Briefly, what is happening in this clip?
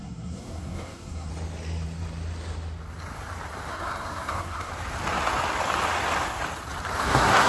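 Wind blowing across a handheld phone's microphone and skis hissing over packed snow on a downhill run. The rush swells and fades over and over.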